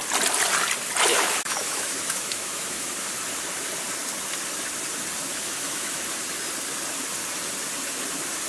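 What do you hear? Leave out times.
A shallow forest stream running steadily over rocks.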